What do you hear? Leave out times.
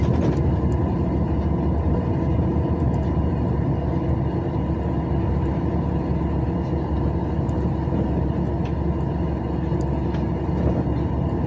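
Steady engine and tyre noise heard from inside the cabin of a moving vehicle on the highway.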